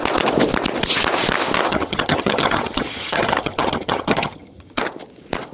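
A string of small red firecrackers going off in a rapid, uneven run of sharp bangs for about four and a half seconds, then two last single pops.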